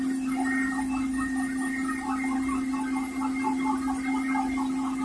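Handheld hair dryer running steadily at close range, a constant hum with no change in pitch.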